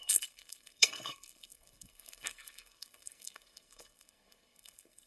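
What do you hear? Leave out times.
Metal cutlery and tableware clinking in short, ringing knocks.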